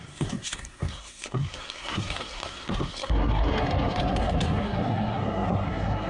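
A series of knocks and clatter, like gear being handled in a boat. About three and a half seconds in, a boat's motor starts running steadily and is louder than the knocks.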